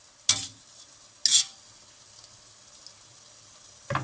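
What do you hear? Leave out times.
Stainless wire skimmer knocking and clinking against a steel stockpot and cutting board while boiled meat is lifted out of the broth.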